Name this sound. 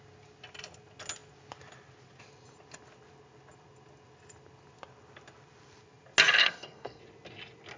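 metal fasteners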